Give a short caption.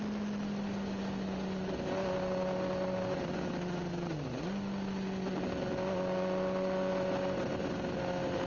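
Suzuki GSX-R 1000 inline-four engine running at a steady cruise, heard from the bike itself with wind noise over the microphone.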